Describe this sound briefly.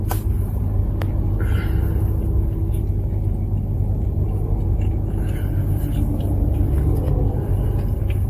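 Steady low rumble heard inside a car cabin, typical of the car idling, with a few faint soft clicks scattered through it.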